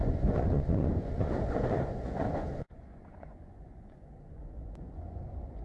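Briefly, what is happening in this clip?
Typhoon-force wind gusting and howling through trees, buffeting the microphone, with scattered sharp knocks and rattles.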